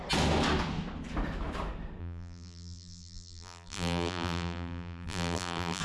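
Three rifle shots fired from inside a corrugated steel shipping container, the second and third about a second and a half apart, each sharp crack followed by a long echoing decay. A faint high buzzing tone sounds briefly before the second shot.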